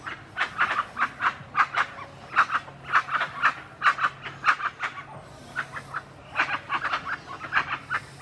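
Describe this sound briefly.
A group of dusky-legged guans calling.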